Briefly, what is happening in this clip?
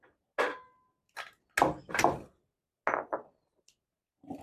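A knife chopping pieces of coconut on a wooden chopping block: a string of irregular sharp knocks, several in quick pairs, with short pauses between.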